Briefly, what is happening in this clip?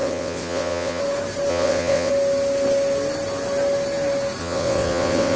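VacMaster vacuum cleaner running with a steady motor tone, sucking up crunchy debris from under a rug.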